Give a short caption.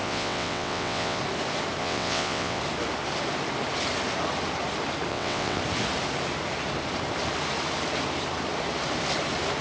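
Steady wind buffeting the microphone and water washing along a small boat's hull as it moves slowly through calm harbor water, with a low rumble underneath.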